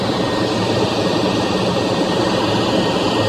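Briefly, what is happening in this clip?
Steady rush of air from a solder fume extractor fan.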